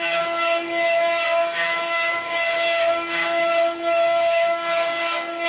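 Multi-spindle 4-axis CNC wood carving machine running: its router spindles whine at a steady pitch while the cutters carve the wooden blanks, with rough cutting noise that swells and fades.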